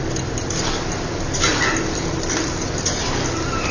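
Besan pieces sizzling in hot oil in an iron kadhai as they are stirred and turned with a metal spatula, with a faint steady whine underneath.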